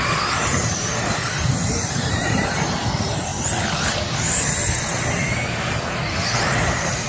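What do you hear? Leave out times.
Radio-controlled dirt-oval sprint cars racing past, their motors giving high-pitched whines that rise and fall as they circle the track.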